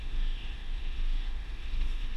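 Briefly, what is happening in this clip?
Deutz DX 4.70 tractor's air-cooled diesel engine running while driving, heard loud inside the cab.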